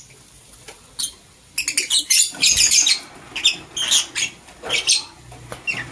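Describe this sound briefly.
Lovebird chirping.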